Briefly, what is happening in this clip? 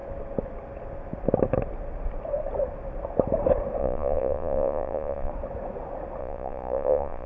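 Muffled underwater sound picked up by a camera submerged in its waterproof housing: a steady hum that swells and fades.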